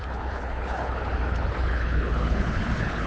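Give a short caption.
Distant vehicle noise outdoors.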